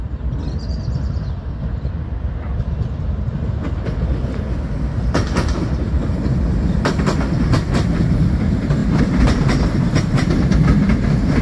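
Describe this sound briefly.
ZSSK class 660 electric multiple unit rolling through the station tracks.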